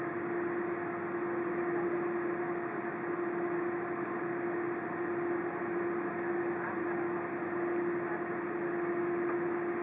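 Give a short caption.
Steady cabin hum inside an Airbus A330 rolling on the taxiway: engine and air-conditioning noise with one constant tone running through it.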